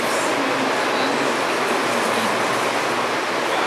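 A steady, even hiss of background room noise with no distinct events.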